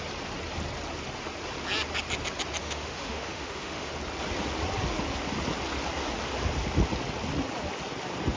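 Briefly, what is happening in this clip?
Shallow river rushing steadily over stones and a rocky riffle.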